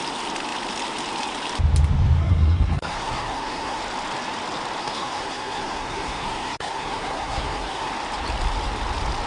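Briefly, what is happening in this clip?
Steady rushing of running water. The sound changes abruptly several times, and a low rumble comes and goes between the changes.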